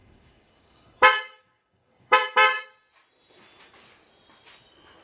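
Suzuki S-Presso's newly installed horn honked three times: one short toot, then two more in quick succession about a second later.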